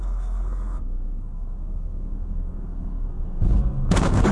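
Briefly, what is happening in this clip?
Car on the road, a low steady rumble of road and engine noise.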